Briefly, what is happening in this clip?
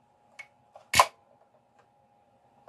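Sharp plastic clicks and snaps from a toy Batmobile being worked by hand, as its cockpit controls are pressed and its spring-loaded rocket boosters are released and pushed back. The clicks come singly and in quick pairs.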